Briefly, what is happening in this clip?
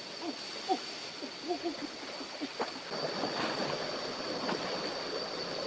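Shallow rocky stream running, water washing over stones, with a steady high whine throughout.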